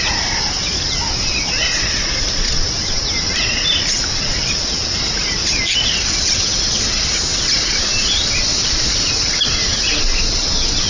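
Outdoor bush ambience: a steady, high-pitched insect drone with scattered short bird chirps and calls over it.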